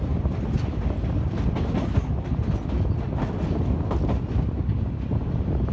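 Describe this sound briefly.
Passenger train running at speed, heard from an open coach window: a steady rumble of wheels on rails with irregular clicks and knocks from rail joints.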